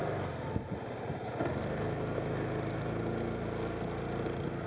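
Motorcycle engine running at a steady low speed as the bike rolls slowly along a paved road, with a couple of light knocks in the first two seconds.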